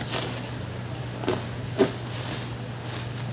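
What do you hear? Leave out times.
Plastic stretch wrap around a cardboard box being slit with a utility knife and pulled away, in irregular short bursts.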